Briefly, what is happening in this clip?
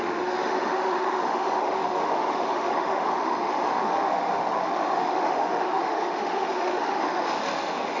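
BMP-1 tracked infantry fighting vehicle's diesel engine and tracks running together with a narrow-gauge steam train hauling coaches. The mixed engine and rail noise grows steadily louder as they come close.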